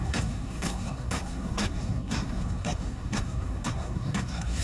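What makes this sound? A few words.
knocks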